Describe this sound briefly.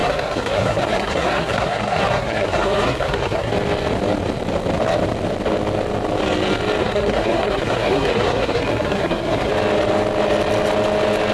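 Spec Miata's four-cylinder engine running hard under racing load, heard from inside the cockpit.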